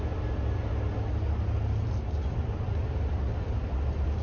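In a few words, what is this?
truck engine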